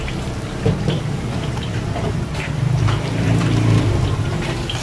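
Battered banana fritters deep-frying in a wok of hot oil, sizzling with scattered small crackles, over a low steady hum.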